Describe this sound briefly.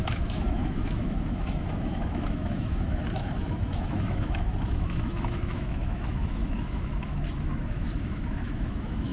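Outdoor ambience: a steady low rumble with faint distant voices and scattered light clicks.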